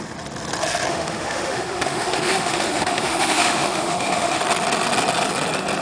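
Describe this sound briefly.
Skateboard wheels rolling over asphalt.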